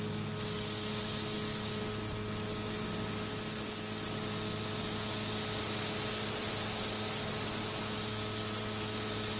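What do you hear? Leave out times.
Light aircraft engine and propeller running at steady high power from aboard during the takeoff roll and climb, with wind rushing past.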